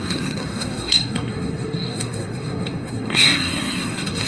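A paper booklet being handled: one sharp click about half a second in and a short paper rustle a little past the middle, over faint steady room noise.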